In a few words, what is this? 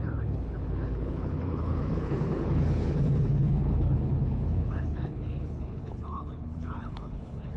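engine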